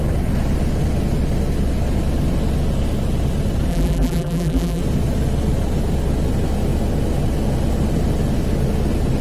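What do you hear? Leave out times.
Helicopter engine and rotor noise heard from inside the cabin: a loud, steady drone with a strong low rumble.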